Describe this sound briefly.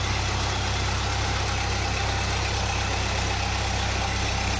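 Ford AA doodlebug's four-cylinder engine running steadily at low speed.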